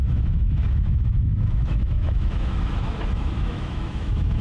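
Canal workboat's engine running, a low steady rumble.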